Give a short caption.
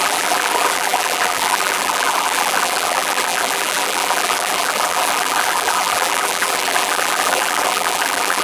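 A small waterfall splashing steadily into a shallow creek pool. The sound is a light, even patter of falling water, with little low rumble.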